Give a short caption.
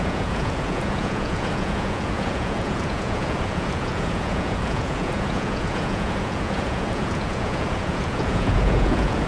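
Steady rain falling, an even hiss throughout.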